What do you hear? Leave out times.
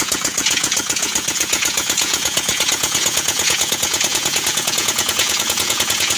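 Stationary single-cylinder diesel engine running steadily with a rapid, even firing beat while driving flat belts.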